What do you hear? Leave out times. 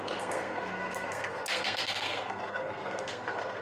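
Glass marbles rolling round a plastic funnel bowl.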